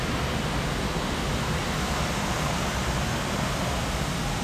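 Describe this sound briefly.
Steady, loud industrial hiss and rumble of shop machinery or air, with no clear rhythm.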